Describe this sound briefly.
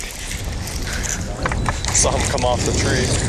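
Wind buffeting the camera microphone, giving a heavy low rumble.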